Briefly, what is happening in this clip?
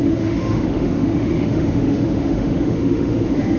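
Steady cabin noise of a Boeing 737-700 in flight, heard from a window seat over the wing: a constant low rush of its CFM56-7B engines and airflow. Faint voices come through now and then.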